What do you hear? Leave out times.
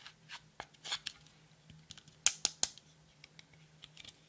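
Pressed eyeshadow being scraped and crumbled out of a plastic palette with a pointed tool: dry, irregular scratching and crackling ticks.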